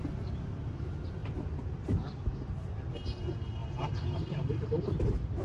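Steady low rumble of an idling delivery van engine, with a few short knocks as parcel boxes are handled and a faint high tone for about a second near the middle.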